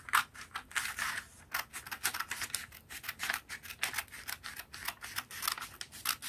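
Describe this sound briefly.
Black-handled scissors cutting through a large sheet of pattern paper along a curved line.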